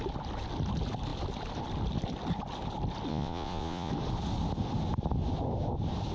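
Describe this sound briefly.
Wind buffeting and sea water rushing over a surfer's point-of-view camera out in the surf: a steady, dense low rumble with a hiss of spray above it.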